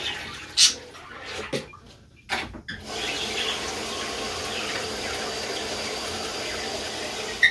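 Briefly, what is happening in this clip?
Kitchen tap running into a sink while a plastic jug is filled, with sharp knocks and clatter from handling the jug and dishes. The sound breaks off abruptly several times into near-silent gaps.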